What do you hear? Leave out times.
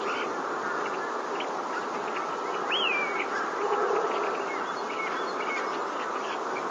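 Steady low droning noise from the outdoor nest-camera microphone. Over it come a few short, high bird calls that fall in pitch.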